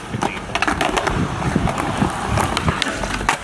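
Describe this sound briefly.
Skateboard wheels rolling on concrete, broken by repeated sharp clacks of tails popping and boards slapping down as tricks are tried on a low portable rail.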